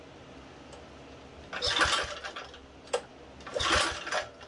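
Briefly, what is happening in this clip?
Tecumseh HS-50 engine being pull-started by its recoil starter: a few light clicks.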